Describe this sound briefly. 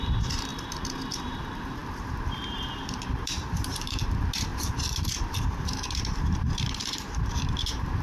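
A knife blade scraping the dry face of a thin white slate triangle in short, irregular strokes. Flakes of soft slate crumble and chip away.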